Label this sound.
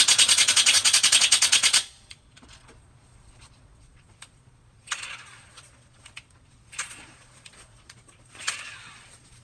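impact wrench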